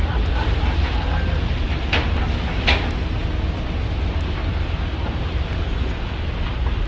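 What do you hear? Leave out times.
Outdoor background noise.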